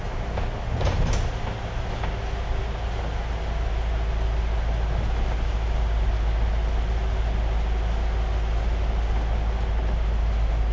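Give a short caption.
Steady low rumble of a bus's engine and tyres, heard from inside the bus as it drives through a road tunnel.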